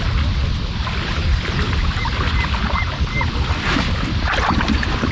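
Waterside ambience: wind rumbling on the microphone and small waves lapping at the bank, with a few faint high chirps midway.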